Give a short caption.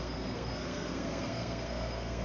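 BART train pulling into the platform and slowing to a stop.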